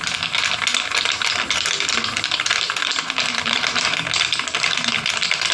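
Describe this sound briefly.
Bamboo massage sticks clicking and tapping in a rapid, continuous patter as they work over the body.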